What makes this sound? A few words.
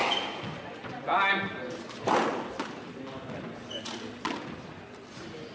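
squash ball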